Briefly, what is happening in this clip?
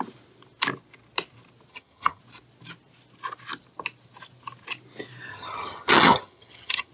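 Gloved hands handling a chainsaw's plastic side cover and its bar nuts on the studs: scattered small clicks, rattles and scrapes, with a handful of louder sharp knocks spread through.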